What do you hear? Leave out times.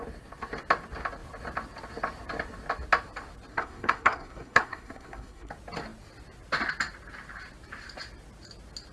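A hand screwdriver and small metal screws clicking and clinking as the long screws are driven into the Tacx Flux trainer's plastic housing, irregular clicks with a few stretches of scratchy scraping.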